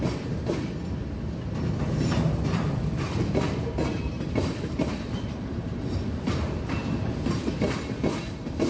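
Freight train rolling past, led by an EMD GP16 diesel locomotive and pulling hopper cars: a steady rumble with wheels clicking irregularly over rail joints.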